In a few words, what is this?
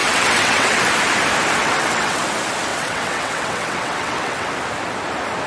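wind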